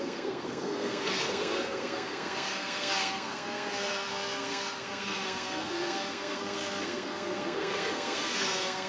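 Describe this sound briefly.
Claas Jaguar 840 forage harvester working under load while picking up and chopping grass, its engine and cutterhead a steady drone with several engine tones, mixed with a Massey Ferguson tractor running alongside.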